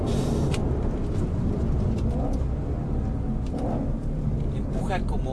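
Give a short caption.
Ford Shelby GT500's supercharged 5.2-litre V8 heard from inside the cabin under hard acceleration: the revs rise in a series of pulls, each ended by a quick upshift that drops the pitch.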